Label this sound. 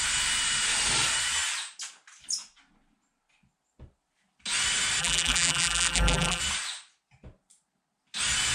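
power drill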